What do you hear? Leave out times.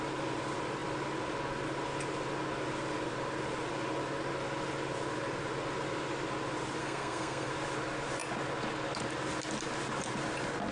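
Steady hum of commercial kitchen appliances and ventilation around a waffle iron, with a few light clicks and clinks of utensils.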